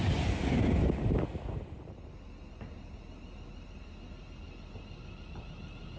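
An Avanti West Coast express train passes through at speed with a loud rush of air and wheels, which cuts off about one and a half seconds in. A much quieter steady hum with a high whine follows as a London Northwestern class 350 electric multiple unit draws slowly into the platform.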